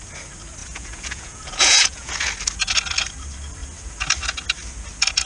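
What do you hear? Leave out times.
Gloved hands and tools scraping and rubbing against the clutch pressure plate.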